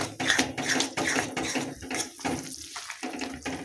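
A metal spoon stirring and scraping thick, creamy curry in a metal kadai, with wet, sloshing strokes about three times a second that grow quieter in the second half. The cream has just gone in and is being stirred continuously so it does not split before it comes to a boil.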